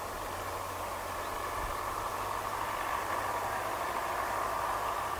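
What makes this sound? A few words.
ambient noise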